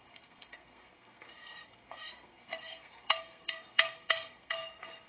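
Cooked onions scraped from a frying pan into a pot, with faint scraping and small clicks, then about ten knocks of metal cookware, each ringing at the same pitch, as the pan and spatula are tapped against the pot to empty them.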